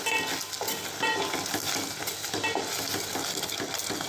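Wooden spatula stirring and scraping ada (rice flakes) through jaggery syrup in a metal pot, over a steady sizzle of the mixture simmering as it cooks down and thickens. Small scraping ticks and a few brief squeaks come through the sizzle.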